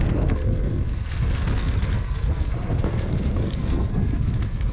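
Wind buffeting the microphone of a handlebar-mounted action camera on a moving bicycle, with the rumble of tyres on an asphalt path beneath. It is a steady, loud noise with no break.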